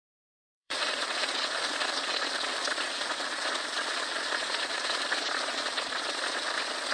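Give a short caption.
Mixed vegetables sizzling and bubbling in a little water in a wok on a portable gas stove.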